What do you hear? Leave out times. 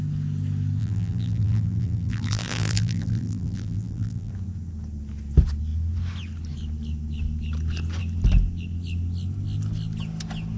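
A hooked bass splashing at the surface as it is reeled to the boat.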